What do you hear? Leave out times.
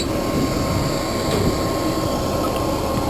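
Steady whine and rumble of an aircraft turbine engine running, with a thin steady tone through it, and wind gusting on the microphone.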